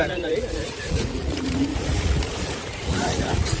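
Wind rumbling on the microphone, with faint voices talking in the background.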